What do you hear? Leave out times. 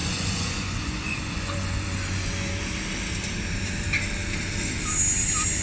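Steady low rumble of vehicle and machinery noise around a railway freight yard, with a few faint short chirps.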